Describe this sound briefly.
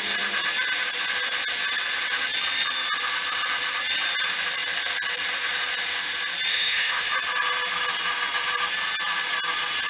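Corded power tool running steadily with a high whine as it cuts through the metal child-seat anchor brackets on a seat frame.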